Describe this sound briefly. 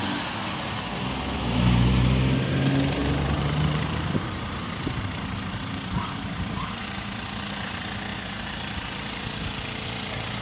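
A small hatchback car drives past close by.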